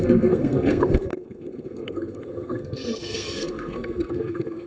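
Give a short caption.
Underwater sound around helmet divers.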